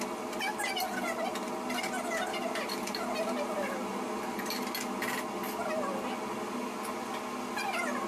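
A cat meowing in several long calls that waver and fall in pitch, over the clinks of a spoon against a steel cooking pot and a steady hum.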